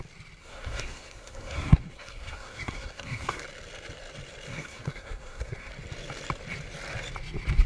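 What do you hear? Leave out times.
A board's wheels rolling fast over a loose dirt trail. It gives a continuous rough, gritty rolling noise full of knocks and jolts from bumps. The ride is quieter.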